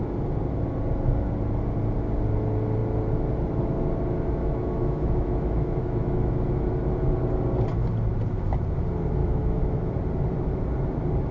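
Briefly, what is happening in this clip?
A 2020 Honda Fit's 1.5-litre four-cylinder engine pulls steadily under road noise while driving. Its note climbs slowly.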